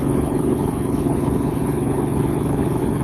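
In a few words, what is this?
outboard motor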